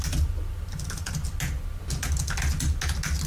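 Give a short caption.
Typing on a computer keyboard: a run of irregular, fairly quiet key clicks.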